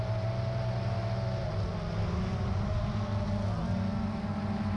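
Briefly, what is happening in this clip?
DJI Phantom 2 quadcopter's electric motors and propellers whirring in flight, heard close up from the camera on board, the pitch slowly wavering up and down as the motor speeds change.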